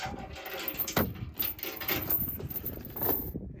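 Steel lifting chain clinking and knocking against its hook and bracket as it takes up the load of a bulk feed bag in a pickup bed, with scattered metallic clicks. A tractor engine runs steadily underneath.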